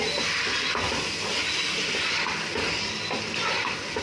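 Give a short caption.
Chicken pieces, potatoes, tomatoes and onions frying in hot ghee in a large pot: a steady sizzle, with irregular knocks and scrapes of a wooden spatula stirring against the pot.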